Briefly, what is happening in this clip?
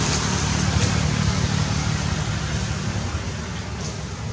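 A motor vehicle passes.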